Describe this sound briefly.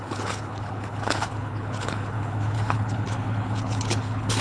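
Footsteps crunching on gravel and wooden wheel chocks being handled and set down.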